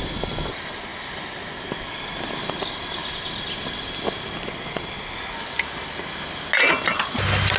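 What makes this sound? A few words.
cookware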